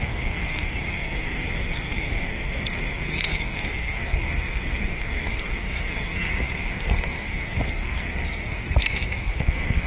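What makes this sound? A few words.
background noise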